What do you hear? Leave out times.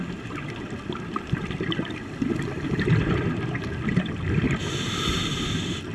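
Scuba diver breathing through a regulator underwater.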